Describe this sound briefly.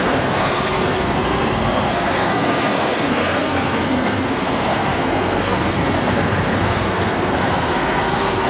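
Double-stack intermodal container train passing at about 70 mph: steel wheels rolling over the rail in a loud, steady rush of noise with repeated clicks from the wheels.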